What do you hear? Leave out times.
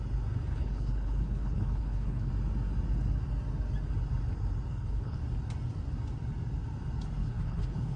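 Low steady rumble of a car driving slowly, heard from inside the cabin.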